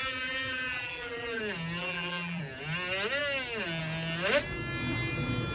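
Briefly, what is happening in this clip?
Dremel rotary tool with a small drill bit in it, whining as it drills a pilot hole into the top of a dry silver maple carving. Its pitch dips and wavers as the bit loads up in the wood.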